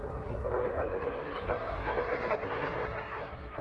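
An aircraft flying past in an air-show display: a loud, steady engine roar that swells up about half a second in and eases off near the end.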